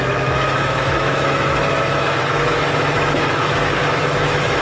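Electric stand mixer running at a steady speed, its motor humming evenly while the flat beater stirs a thin liquid of water, yeast, sugar and melted butter in a stainless steel bowl at the start of mixing a dough.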